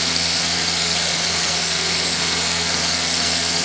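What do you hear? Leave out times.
Industrial sawmill machinery running with a steady hum.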